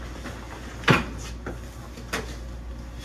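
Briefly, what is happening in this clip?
Scattered knocks, clicks and rustling as a refrigerator wrapped in moving blankets is handled on an appliance dolly.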